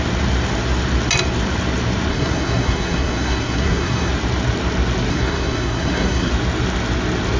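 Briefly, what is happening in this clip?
Cooking in a wok.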